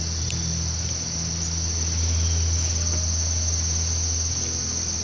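A steady insect chorus, an even high-pitched chirring that does not let up, over a low steady drone. A single short high tick about half a second in.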